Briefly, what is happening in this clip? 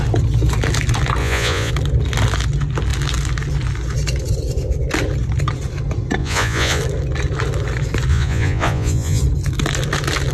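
Dyed gym chalk crushed and crumbled in bare hands: soft, crunchy breaking with frequent sharp cracks as chunks snap apart.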